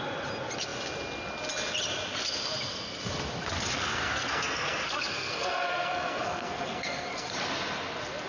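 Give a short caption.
Fencers' footwork on a piste over a wooden sports-hall floor: repeated thuds, knocks and shoe squeaks.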